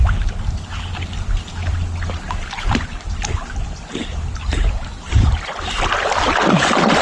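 Water trickling and lapping at the bank, with many small splashy clicks that grow louder near the end, over a low wind rumble on the microphone in the first half.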